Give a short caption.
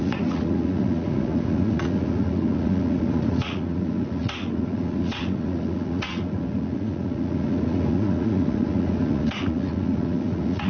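Kitchen knife chopping young papaya into cubes on a wooden cutting board.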